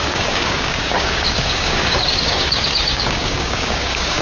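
Steady hiss of outdoor background ambience from a film soundtrack, with a few faint scattered clicks and a short high twittering about two seconds in.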